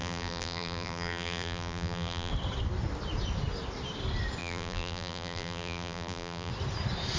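Outdoor ambience: a steady low rumble with scattered short, high, rising bird chirps.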